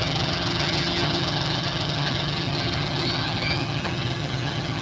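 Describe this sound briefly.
John Deere 5036 tractor's diesel engine running steadily at low revs while it tows a full 5000-litre water tanker slowly over rough grass.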